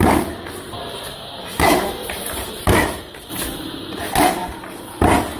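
Gloved strikes hitting hand-held striking pads: five sharp smacks in an uneven rhythm, each dying away quickly.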